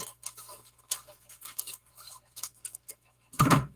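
Scissors snipping through a thin sheet of metallic craft foil, with small crinkles and rustles of the foil, then a louder thump near the end.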